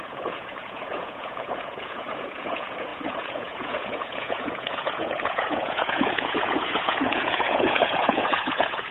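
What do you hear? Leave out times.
A Labrador retriever splashing through shallow water after a thrown stick.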